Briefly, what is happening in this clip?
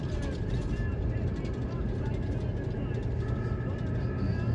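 Steady low rumble of a car's engine and tyres on a sealed road, heard from inside the cabin while driving.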